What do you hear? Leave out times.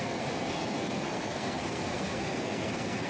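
Creek water rushing steadily over a shallow rocky riffle.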